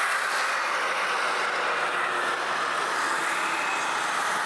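Airbus A350-1000 taxiing, its Rolls-Royce Trent XWB turbofans at low taxi thrust: steady jet-engine noise that holds level without rising or falling.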